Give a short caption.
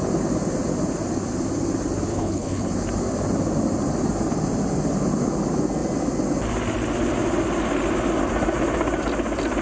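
Firefighting helicopter flying with a water bucket slung beneath it: steady engine and rotor noise with a rapid flutter.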